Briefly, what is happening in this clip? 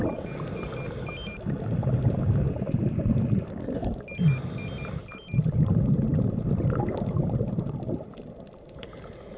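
Scuba diver breathing underwater through a regulator.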